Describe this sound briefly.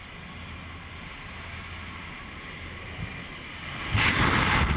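Jump plane's engine drone heard inside the cabin at the open door.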